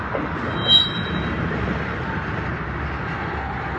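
Freight train of enclosed autorack cars rolling slowly past, a steady rumble of wheels on rail, with a brief high squeal about a second in.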